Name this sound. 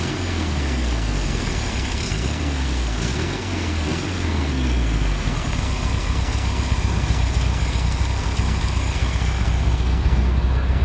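car engine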